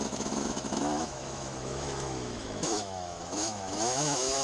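Suzuki RM250 single-cylinder two-stroke motocross engine at full throttle under riding load, its pitch climbing and dropping several times, with a sharp break about three seconds in.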